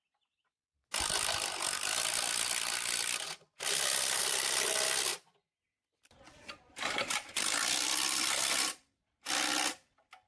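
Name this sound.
power driver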